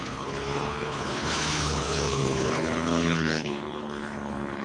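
Motorcycle engines running as bikes ride past through a bend. The nearest bike's note climbs and then drops suddenly about three and a half seconds in as it goes by, leaving a lower steady engine note.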